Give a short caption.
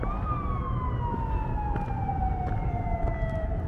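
Emergency vehicle siren.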